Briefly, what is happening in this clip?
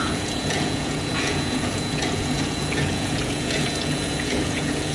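Tapioca pearl-making machine running with a steady motor hum and frequent light mechanical clicks, while water pours from its cutter outlet and splashes into a steel tank.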